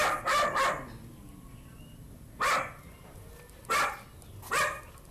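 A dog barking: a quick run of three barks, then three single barks spaced about a second apart.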